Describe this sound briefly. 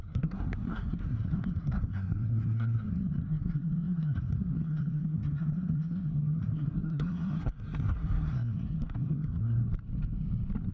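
Mountain bike ride heard from a camera mounted on the bike: irregular knocks and rattles of the bike over rough ground.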